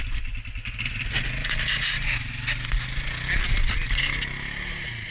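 Fingers scraping and knocking against an action camera's housing, over an ATV engine running with its pitch rising and falling.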